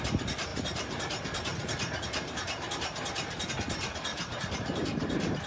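New Holland BR780 round baler running, its mechanism turning with a fast, even clicking rattle.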